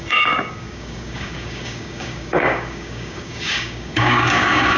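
A small glass bowl clinks against a glass stand-mixer bowl with a short ringing ping, and a dull knock follows a couple of seconds later. About four seconds in, the stand mixer's motor starts and runs steadily for about a second and a half, beating the egg and vanilla into the creamed butter and sugar, then stops.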